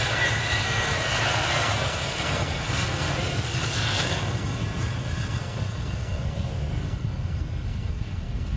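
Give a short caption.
Boeing 737's CFM56-7B turbofan engines spooling up to takeoff thrust for the takeoff roll.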